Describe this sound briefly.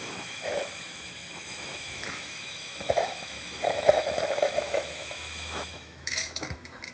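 Cooking oil heating in an iron kadai: a steady hiss with scattered crackles and sharp pops.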